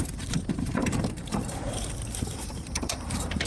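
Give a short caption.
Hands handling a fuel pump and its wiring plug.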